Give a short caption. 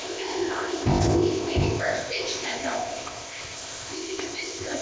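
People talking in the background.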